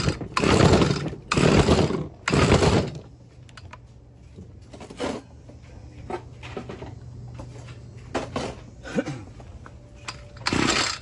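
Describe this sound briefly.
Echo SRM-2620 string trimmer's two-stroke engine being pull-started with the choke on: repeated recoil-starter pulls crank it over without it catching. There is a run of about five pulls, a pause.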